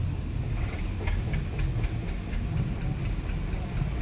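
An engine idling with a steady low rumble, and a regular sharp ticking about four times a second that sets in about a second in.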